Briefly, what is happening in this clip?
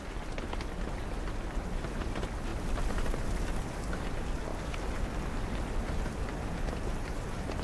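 Steady rain with scattered close drops pattering, and wind gusting up several times.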